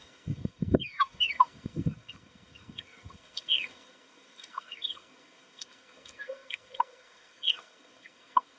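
A small flock of young chickens clucking and giving short chirping calls, scattered throughout. A few low thumps come in the first three seconds.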